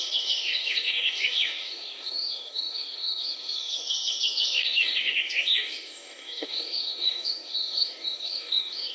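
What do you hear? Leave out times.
Songbirds singing: fast trilled phrases that fall in pitch, repeated several times, with quieter chirps and short whistled notes between.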